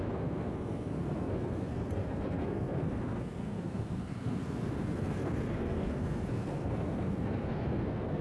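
Ocean surf breaking and washing on the beach, with heavy wind buffeting the microphone.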